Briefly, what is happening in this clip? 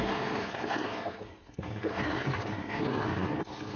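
Radio-controlled truck driving hard over gravel.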